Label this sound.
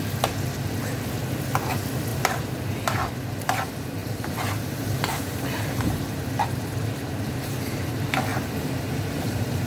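stirring spoon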